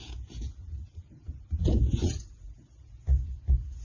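Small handling sounds of fingers working a metal pin through a cork bead and bending the wire, with a rustle about two seconds in and two low thumps near the end.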